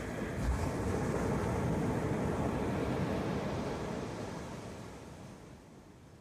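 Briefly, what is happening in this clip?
Ocean wave breaking on a sandy shore.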